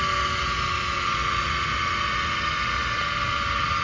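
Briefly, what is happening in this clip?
Black & Decker 4300 drill bit sharpener's electric motor and grinding wheel running steadily with no bit against the wheel: a steady whine with fainter tones beneath, sagging slightly in pitch.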